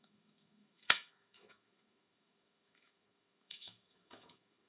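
A coiled USB cable being handled: one sharp click about a second in, then a few softer clicks and taps as the cable is laid down on the table.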